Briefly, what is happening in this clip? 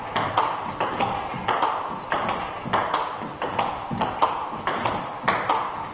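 Table tennis rally of backhand pushes.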